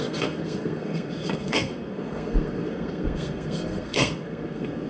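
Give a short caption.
Eating noises at a meal: scattered sharp clicks and smacks.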